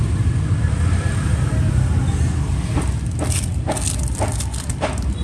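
Several sharp metal clicks in quick succession, from about two and a half seconds in to four and a half seconds in, as Zippo lighters are handled, over a steady low rumble.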